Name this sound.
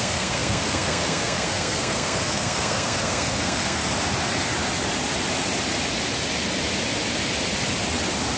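waterfall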